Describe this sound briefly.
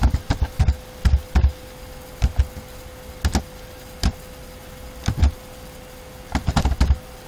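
Computer keyboard typing: loud, sharp keystroke clicks in quick bursts with short pauses between them, over a steady faint hum.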